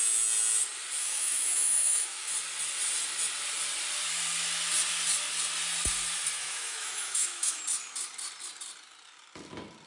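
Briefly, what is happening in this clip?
Corded angle grinder grinding a notch into the edge of a small sheet-metal piece, running at speed with a high whine.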